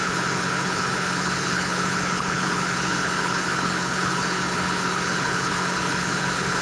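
A standing passenger train giving off a steady, unchanging mechanical hum with a hiss, like an idling engine. There is a single faint click about two seconds in.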